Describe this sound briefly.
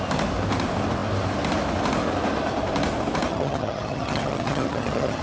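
Freight train's autorack cars rolling past: a steady rumble and rattle of steel wheels on rail, broken by frequent sharp clicks and knocks.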